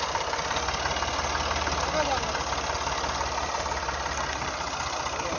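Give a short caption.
Massey Ferguson 260 tractor's three-cylinder diesel engine idling steadily.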